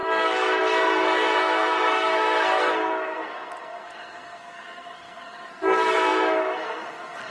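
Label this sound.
train horn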